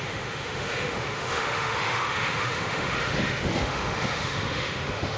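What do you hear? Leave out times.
A KLM Embraer 190 regional jet's turbofan engines running as it rolls along the runway after landing, growing gradually louder.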